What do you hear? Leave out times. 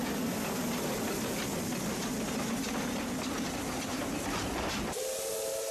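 Narrow-gauge C2-class steam locomotive pulling its train away: steam hiss with the rattle and clicking of the carriage wheels.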